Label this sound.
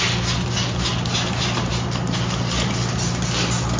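spray bottle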